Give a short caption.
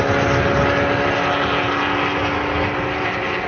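Engines of several small 850 cc race cars running at high revs, the pitch climbing steadily as they accelerate.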